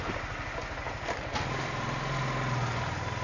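Motorcycle engine running at low riding speed, a steady low hum with quick firing pulses that swells slightly partway through as the throttle opens, then eases.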